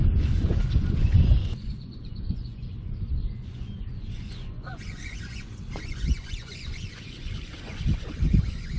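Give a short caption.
Outdoor ambience over open water.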